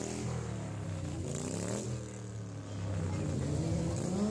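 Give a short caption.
Stunt motorcycle engine revving up and down several times while the rider holds a wheelie, its pitch climbing and dropping.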